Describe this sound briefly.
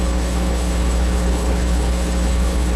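Steady electrical mains hum, a low unchanging buzz with a faint hiss over it.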